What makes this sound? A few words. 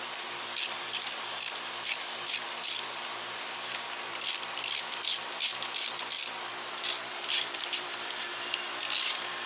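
ratchet wrench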